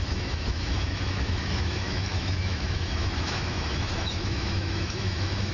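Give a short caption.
Freight train tank cars rolling past close by: a steady rumble of steel wheels on rail, with clicks over the rail joints and a faint wheel squeal.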